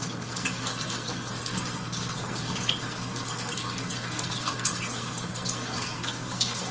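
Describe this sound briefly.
Steady background of trickling, dripping water over a low hum, with small scattered ticks.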